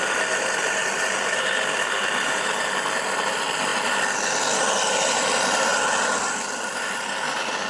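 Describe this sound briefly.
Homemade walk-behind furrow cutter running steadily on its single-phase electric motor as its working part digs through dry soil.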